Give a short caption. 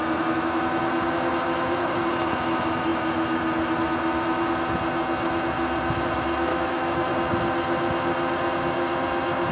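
Sur-Ron electric dirt bike's motor and drivetrain whining steadily while cruising along a street.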